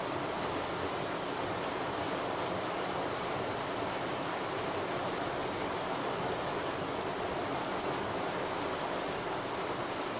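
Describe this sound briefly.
Rushing stream, a steady even water noise.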